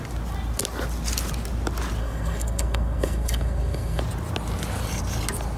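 A knife trimming the tails of plastic zip ties on a bamboo rod: a few sharp clicks, the loudest just under a second in, with faint rubbing and handling between them over a low steady rumble.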